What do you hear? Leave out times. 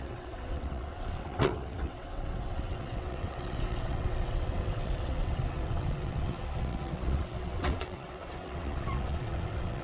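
Heavy diesel earthmoving machinery, an excavator and a dump truck, running steadily with a deep rumble and a constant engine hum.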